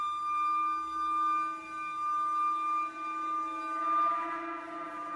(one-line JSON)
{"title": "M.Lampis - A chair is playing on the ground of an old church", "latitude": "45.81", "longitude": "9.09", "altitude": "214", "timezone": "GMT+1"}